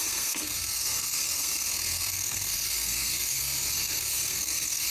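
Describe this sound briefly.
Cordless drill spinning a wire brush against the gasket face of a Honda Activa-S aluminium transmission case, scrubbing off old gasket residue.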